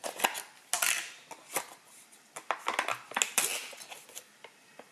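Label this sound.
water tap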